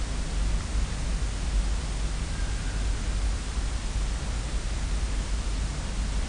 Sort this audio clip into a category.
Soundscapes > Nature